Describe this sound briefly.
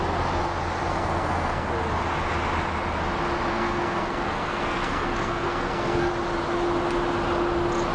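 Jet engine roar of a Boeing 777-300ER's GE90 engines at takeoff thrust, steady and loud with a constant hum running through it, as the airliner rolls down the runway and lifts off.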